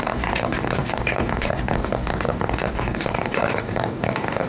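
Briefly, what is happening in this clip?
Close-up ASMR tapping and scratching, a fast, irregular run of small clicks and taps.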